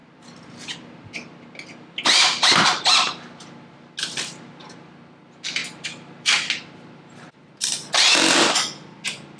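Cordless drill fastening a steel mini-split wall-mounting bracket to the wall. It runs in several short bursts, and the longest and loudest run comes near the end.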